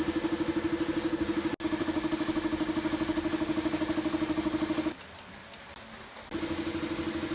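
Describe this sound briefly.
Air compressor motor running with a steady hum, under the hiss of air from a handheld spray gun spraying paint.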